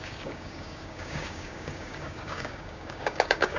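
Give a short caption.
Paper pages of a printed booklet handled and turned.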